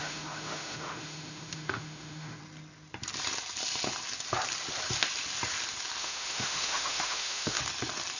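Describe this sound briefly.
Beaten eggs sizzling in hot olive oil in a wok as they are scrambled, with the spatula scraping and tapping against the pan.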